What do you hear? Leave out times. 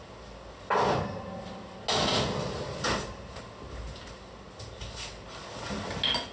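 Kitchenware being handled on a wooden worktop: a few sharp clattering knocks and clinks, one with a brief metallic ring.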